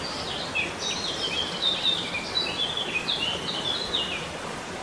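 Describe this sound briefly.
Steady rush of a waterfall, with a songbird singing three bursts of rapid high chirping phrases over it.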